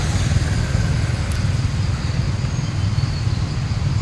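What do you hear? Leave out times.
Steady low rumble of a motor vehicle engine.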